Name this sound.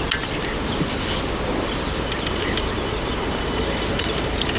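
ambience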